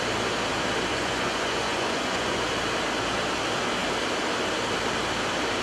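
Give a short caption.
Steady rushing flight-deck noise of a Boeing 737 MAX 8 in flight on approach.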